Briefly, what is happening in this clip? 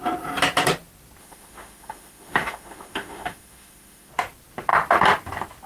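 Clicks and clatter of a clear plastic ruler and a small plastic control horn being handled, set down and slid against a wooden workbench and a foam wing.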